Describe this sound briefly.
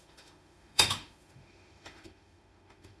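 Metal tube poles and shelf frames of a Bloom four-tier greenhouse clinking and knocking as they are pushed together by hand. Scattered clicks with a few louder knocks.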